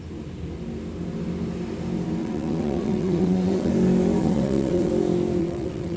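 A vehicle engine running, swelling to its loudest about halfway through and then easing off again.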